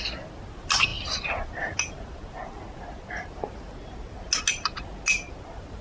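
Spoon-feeding sounds: a few sharp clicks and smacks with soft whispery mouth sounds. The first comes about a second in, a quick run of four follows about four and a half seconds in, and one more comes just after.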